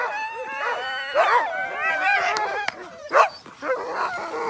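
A team of harnessed sled dogs yelping, yipping and howling all at once, the typical din of a team waiting to be let go, with one sharp loud bark about three and a half seconds in.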